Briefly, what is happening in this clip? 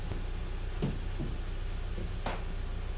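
A parked car running, heard from inside its cabin.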